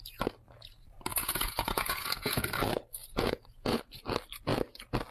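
Thin, brittle ice crunched between the teeth. A few sharp bites are followed about a second in by two seconds of dense crackling as the thin ice breaks up, then rhythmic chewing crunches, two to three a second.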